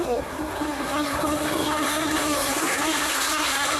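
Two-stroke Zenoah gas engines of radio-controlled racing catamarans buzzing at high revs, their pitch wavering as the boats run across the water. The sound grows a little louder toward the middle.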